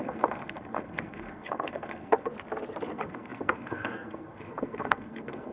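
A freshly landed jacksmelt flopping on the wooden planks of a pier, a run of irregular sharp slaps and taps over a steady outdoor background hiss.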